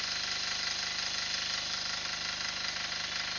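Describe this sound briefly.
Air-cooled Yanmar diesel engine of a small 1.5 kVA generator running steadily, just after being started.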